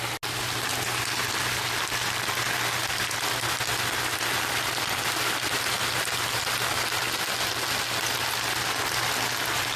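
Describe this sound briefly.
Stir-fry noodles, chicken and vegetables sizzling and crackling in a hot frying pan.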